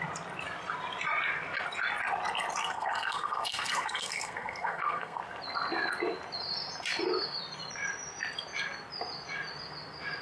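Cooked dal dropping into a pan of sambar and being stirred in with a spatula: quiet wet plops, squelches and small clicks, busiest in the first half. Faint high short chirps come in during the second half.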